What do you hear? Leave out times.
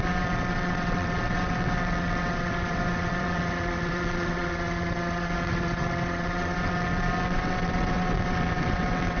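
Electric motor and pusher propeller of an AXN Floater RC foam plane running at steady cruise throttle in flight, a continuous whine whose pitch drifts slightly, over a hiss of airflow.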